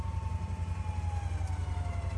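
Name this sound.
winch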